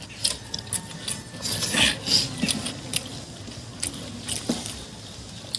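Eating sounds: fingers squishing and scooping biryani rice on banana leaves, with chewing and scattered small clicks and rustles. A louder rush of noise comes about two seconds in.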